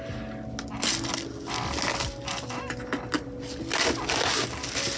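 An album box and its packaging handled and opened by hand: crinkling and rustling of plastic and paper with scattered clicks, and a sharp snap about four seconds in.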